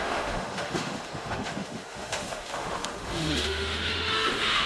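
Hose water splashing and trickling over an elephant's hide, then from about three seconds in a hand scrubbing the wet, wrinkled skin with a steady rubbing sound. A brief low hum is heard under the rubbing near four seconds.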